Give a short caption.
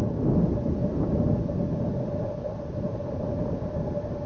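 Long freight train of log-loaded wagons rolling past: a steady noise of wheels on rails, with a thin steady whine running through it.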